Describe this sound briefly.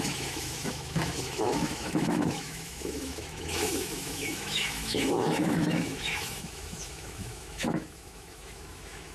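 Water poured and splashing into a metal cooking pot of chicken biryani, with several sharp metal knocks as the lid is set on to seal the pot for dum steaming.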